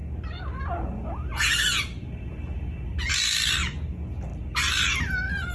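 Agitated fennec fox calling: three loud, harsh, screechy squawks about one and a half, three and four and a half seconds in, with softer wavering whines between them and after the last.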